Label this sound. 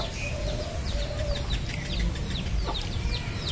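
chicken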